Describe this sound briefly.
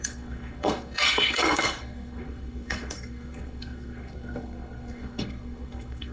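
Glass jars of small rhinestones handled and set down on a wooden table, clinking, with the stones rattling inside, in several separate clatters.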